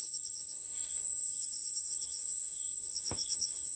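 Japanese katydid (Pseudorhynchus japonicus) singing: a continuous high-pitched buzz, over a faster, evenly pulsed insect chirping. A brief rustle of grass stems comes about three seconds in.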